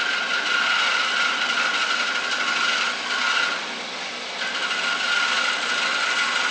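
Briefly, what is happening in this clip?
Bandsaw running.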